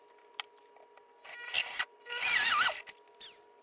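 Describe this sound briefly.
Power drill driving a bimetal hole saw through a walnut slab, in three loud bursts.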